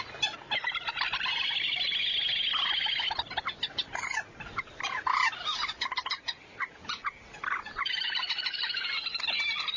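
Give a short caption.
Common moorhens calling over and over.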